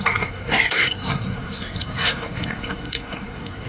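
A person chewing and crunching food, with scattered light clicks of chopsticks and a spoon against a bowl; the loudest click comes about a second in.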